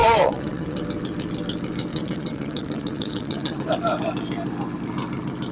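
A brief loud shout near the start, then a motorcycle engine idling steadily, with faint voices around it.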